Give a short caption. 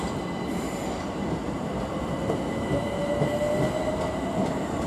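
A Southeastern Electrostar electric train runs slowly past. Its wheels click steadily over rail joints and points.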